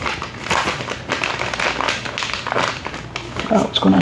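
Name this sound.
paper packaging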